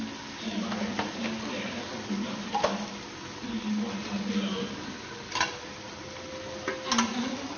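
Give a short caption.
Grass carp, banana flower and bamboo shoots frying in a wok under an upturned aluminium basin: steady sizzling with scattered sharp crackles and pops.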